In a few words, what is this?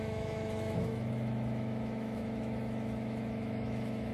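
baler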